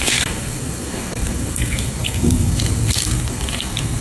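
Soft slime squeezed and worked between the fingers, giving faint sticky squishes and crackles in a few short clusters.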